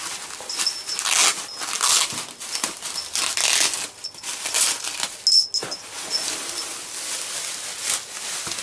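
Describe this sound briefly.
Clear plastic packaging bag crinkling and rustling as it is pulled out of a cardboard box, with many sharp crackles.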